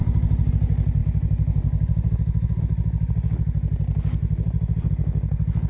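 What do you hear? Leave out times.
Ski-Doo Tundra LT snowmobile's Rotax 600 ACE three-cylinder four-stroke engine idling with a steady, even low rumble.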